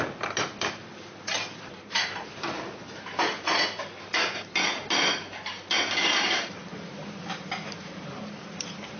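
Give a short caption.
Metal pans and cooking utensils clattering in a busy kitchen: a run of sharp clinks and knocks.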